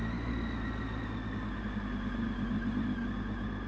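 Triumph Tiger 800 XCx's three-cylinder engine running steadily on the move, dropping a little in the first half second, then holding an even note.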